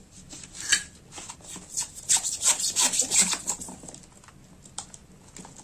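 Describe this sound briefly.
Plastic toy knife cutting through soft slime on a plastic toy cutting board: sticky squishing, with light taps of the blade on the board.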